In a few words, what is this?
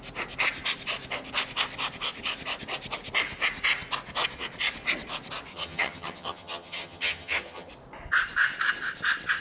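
screwdriver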